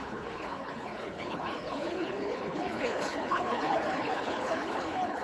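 Several people talking over one another, with one sharp click a moment in as a wooden Chinese chess piece is set down on the board.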